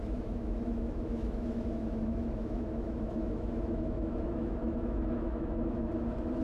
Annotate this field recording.
place revisited on a warm October afternoon (Sony PCM D50, DPA4060)